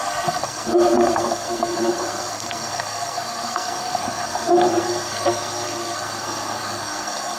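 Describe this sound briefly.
Underwater bubbling and gurgling from scuba divers close to the microphone, coming in irregular bursts over a steady low background.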